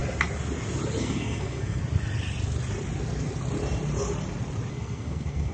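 Steady low rumble of passing road traffic, with a few sharp clicks of small tools being handled on a workbench near the end.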